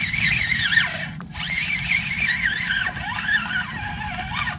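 Spinning reel being cranked to bring in a hooked fish: a whining gear whir that wavers in pitch with the speed of the cranking. It comes in two stretches, with a short break about a second in.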